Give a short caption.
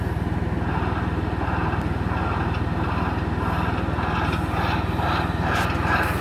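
Diesel locomotive engine sound from the sound decoder of an HO-scale Athearn Genesis ES44AC model, running steadily through its small speaker.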